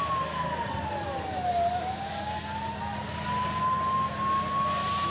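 Fire engine siren wailing: a single tone falls, climbs slowly back over about three seconds, and starts falling again near the end, over a steady rush of noise.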